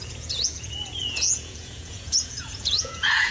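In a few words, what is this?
rooster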